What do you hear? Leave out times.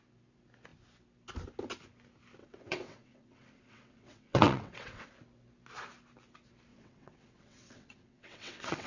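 Cardboard shipping box and its foam packing being handled and unpacked: scattered knocks and thuds.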